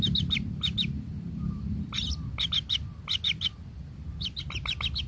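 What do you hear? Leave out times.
Kingfisher nestlings calling.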